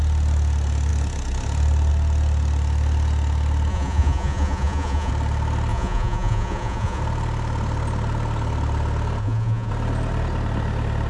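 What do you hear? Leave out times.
Bobcat 853 skid steer's diesel engine running as the machine drives up to the shop.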